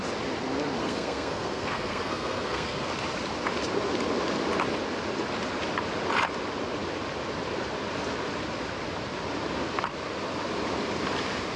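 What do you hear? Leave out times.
Steady rushing noise of wind and water, with a few sharp light clicks scattered through it.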